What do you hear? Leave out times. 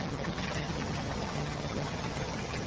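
7¼-inch gauge Romulus live steam locomotive running along the track, heard from close behind: steady running noise with many small clicks from the wheels on the rails, steam from the engine, and wind rumbling on the microphone.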